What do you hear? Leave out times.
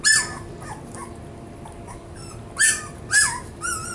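A young puppy whimpering while being hand-fed milk from a syringe: about nine short, high-pitched cries, mostly in pairs and small clusters.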